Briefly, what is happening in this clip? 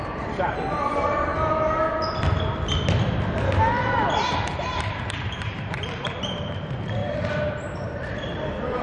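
A basketball dribbled on a hardwood gym floor, with repeated bounces and short squeaks, echoing in a large gym. Voices call out among the players and spectators.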